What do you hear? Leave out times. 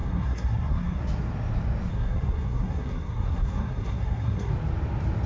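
Steady low engine rumble.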